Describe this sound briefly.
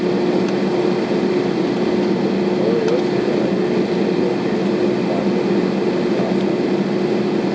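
Steady cabin noise inside an Airbus A320 taxiing: the idling engines and air conditioning make an even hum with two steady low tones.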